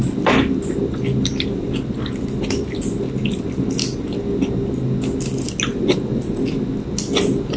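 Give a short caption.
Mouth sounds of a person eating fried fish and rice by hand: chewing with many small wet smacks and clicks, over a steady low hum.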